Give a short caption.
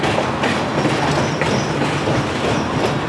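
Empty log flatcars of a diesel-hauled freight train rolling over a steel railway overpass: a steady rumble of wheels with a continuous clatter of clicks and knocks as the trucks pass over the bridge.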